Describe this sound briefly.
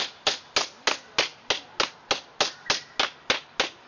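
Quartz stone axe chopping into a wooden branch laid on a stump.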